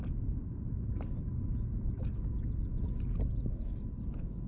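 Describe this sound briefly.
Steady low rumble of wind buffeting the microphone on open water, with scattered faint light clicks over it.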